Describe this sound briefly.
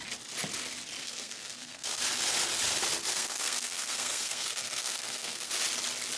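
Clear disposable plastic gloves crinkling and rustling as gloved hands squeeze and rub herb butter over a raw whole chicken.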